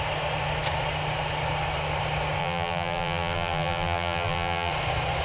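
Distant jet airliner's engines running steadily: a continuous low hum with a hiss above it.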